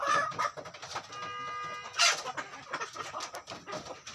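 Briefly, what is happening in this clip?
Indonesian native chickens (ayam kampung) clucking while they feed, over a dense run of quick clicks from beaks pecking at scattered feed.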